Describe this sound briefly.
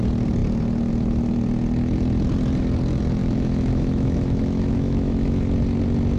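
Briggs & Stratton LO206 single-cylinder four-stroke kart engine under full throttle, its pitch climbing slowly as the kart gathers speed.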